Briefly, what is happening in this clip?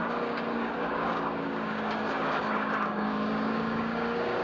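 Spec Corvette's V8 engine at racing speed, heard from inside the car.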